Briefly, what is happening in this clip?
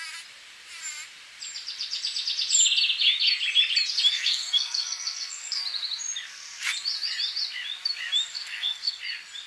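Songbirds singing over one another: short high chirps and repeated notes.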